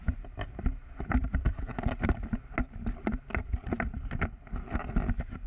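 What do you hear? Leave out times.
Wind buffeting a camera microphone on a tandem paraglider in flight, in gusty, rumbling bursts.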